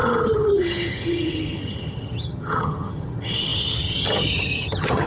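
A child making pretend snoring and wheezy breathing sounds, starting with a falling hum and then breathy hisses about a second long. Near the end come a few sharp clicks of plastic toys being handled.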